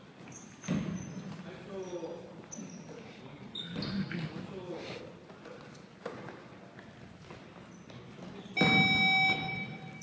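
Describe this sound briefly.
Basketball game on a hardwood gym floor: a ball being dribbled and bounced, sneakers squeaking, and players calling out in a large echoing hall.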